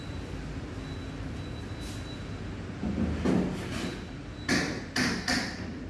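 Three sharp knocks on a wooden bookcase frame, a third to half a second apart, each with a short ring. Just before them comes a brief rough buzzing sound.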